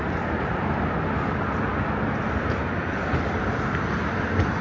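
City street ambience: a steady low rumble of traffic, with a few faint clicks now and then.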